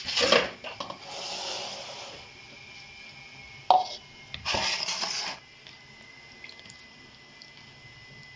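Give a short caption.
A hand squeezing and kneading a lump of fresh butter in a plastic bowl of milky liquid: wet splashing, dripping and squelching in small irregular clicks.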